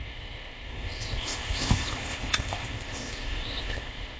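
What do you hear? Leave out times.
Light metallic jingling and clinks, typical of a dog's collar tags, with rustling as the dog shifts about, over a low steady hum.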